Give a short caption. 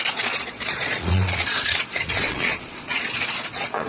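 A rusty iron hammer head being scraped and rubbed clean by hand, with irregular scraping and rubbing and frequent knocks of metal on a hard surface.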